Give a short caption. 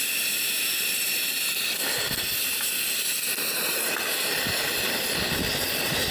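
A knife slicing baby potatoes on a wooden cutting board, giving a few sharp clicks as the blade meets the board, over a steady rushing background noise with high ringing tones.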